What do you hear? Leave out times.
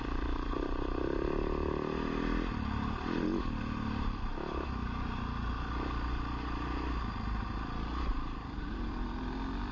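Dirt bike engine under way on rough ground, its revs repeatedly rising and falling as the throttle is worked, over a steady low rumble.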